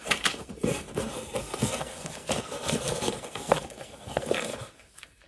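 Cardboard box and plastic lure packaging rustling and scraping as items are handled and pulled out, with many small clicks; it stops about four and a half seconds in.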